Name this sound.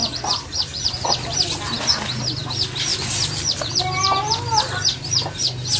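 cleaver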